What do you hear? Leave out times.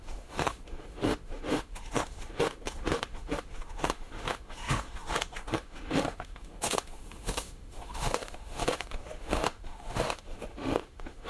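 Ice bites coated in matcha powder being bitten and chewed: a dense, continuous run of crisp crunches and crackles.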